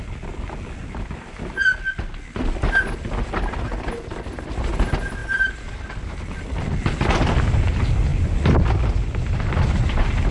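Mountain bike riding down a rough dirt singletrack: tyres rolling over roots and rocks with knocks and rattles from the bike, over a steady rumble of wind on the microphone, growing louder about two-thirds of the way through. Short high-pitched brake squeals come a few times.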